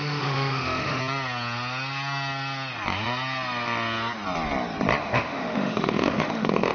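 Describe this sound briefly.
Maestro mini chainsaw ripping lengthwise along a felled coconut palm trunk.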